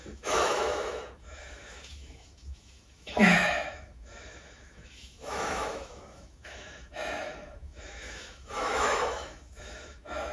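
A person breathing hard from exertion, with heavy breaths in and out about every one to two seconds. About three seconds in comes one louder breath with a short voiced grunt.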